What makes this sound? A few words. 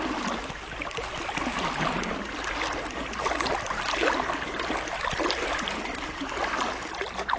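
flowing water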